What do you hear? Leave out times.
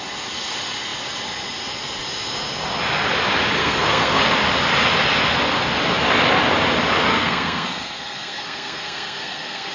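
A C-17 Globemaster III's four turbofan engines whine steadily on landing and taxiing.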